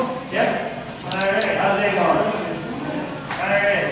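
A person's voice making drawn-out, wavering vocal sounds without clear words, in three stretches, with a few small clicks about one and a half seconds in.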